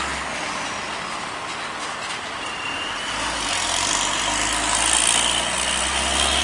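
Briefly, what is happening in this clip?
Heavy Hino trucks running through a railway level crossing: diesel engines and tyre rumble swell and fade as each truck passes.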